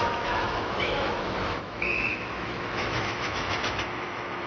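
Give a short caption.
Passenger train running in at a station with a steady low rumble and regular clicking of wheels over the rails, mixed with the voices of a crowd of passengers.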